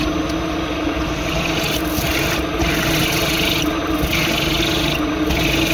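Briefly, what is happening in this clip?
Drilling machine spindle running with a steady motor hum while a countersink bit cuts a chamfer into an aluminium block.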